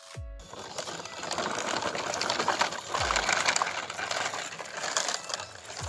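Plastic toy trucks rolling over paving stones and dry leaves, their wheels and chassis making a dense crackling rattle of small clicks. Three brief low sweeps falling in pitch break in, at about half a second, three seconds and six seconds in.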